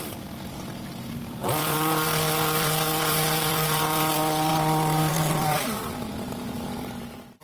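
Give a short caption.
STIHL long-reach hedge trimmer's small petrol engine idling steadily.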